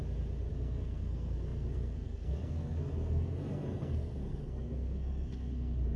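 Mercedes Actros MP4 truck's diesel engine running steadily under load as the truck creeps up a snow-covered climb, a low rumble that swells a little in the middle.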